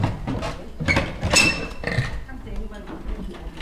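Indistinct voices and a run of irregular knocks and steps on a wooden floor. About one and a half seconds in there is a short, bright metallic clink that rings briefly.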